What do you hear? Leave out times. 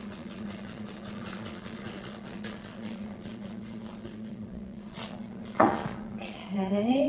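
Cake flour poured from a cardboard box into a plastic measuring cup, soft and faint with scattered small ticks, over a steady low hum.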